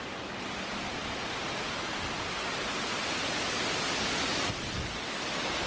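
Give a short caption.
Strong wind in the back half of a hurricane, rushing through the trees and buffeting the microphone.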